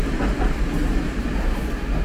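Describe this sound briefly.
Moscow Metro train running, a steady loud low rumble with rail noise.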